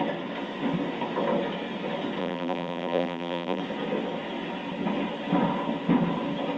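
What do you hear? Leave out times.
Freight cars and a caboose rolling slowly past on the rails: steady wheel-on-rail noise with a few sharper clanks.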